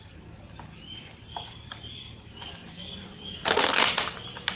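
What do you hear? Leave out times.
Plastic bottle crackling as it is handled.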